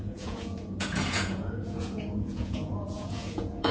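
A few light knocks and clinks of dishes and utensils being handled on a kitchen counter, the loudest about a second in and another just before the end.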